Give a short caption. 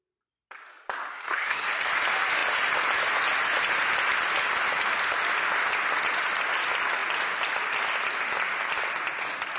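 A treble choir's last held chord ending.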